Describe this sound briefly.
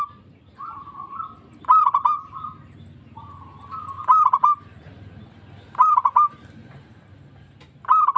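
Zebra dove cooing.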